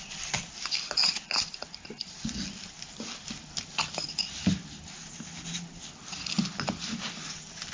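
Carving knife slicing into a basswood block while cutting in a line: faint, irregular small clicks and crackles of the blade biting and cutting the wood, with a few dull knocks.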